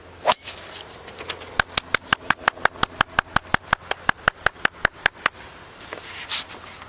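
Golf driver striking a teed-up ball: one sharp crack about half a second in. A little later comes a fast, even run of about twenty clicks, some six a second, lasting nearly four seconds.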